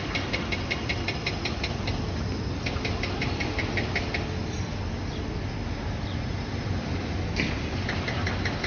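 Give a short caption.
Construction-site machinery: a steady low rumble of heavy engines with a fast, even rattle that comes and goes.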